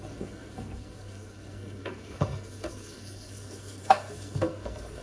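Kitchen tap running into a stainless steel sink, a steady hiss of water, with a few sharp clinks and knocks of a metal saucepan and dishes against the sink, the loudest a little over three and a half seconds in.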